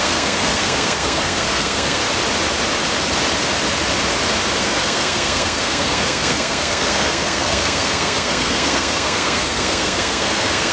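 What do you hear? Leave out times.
Waterfall pouring in several streams over a mossy rock ledge into a pool: a loud, steady rush of falling water.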